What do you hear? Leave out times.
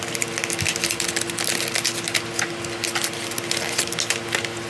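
Plastic blister packaging, a cardboard box and a paper manual being handled while unboxing a small GPS tracker.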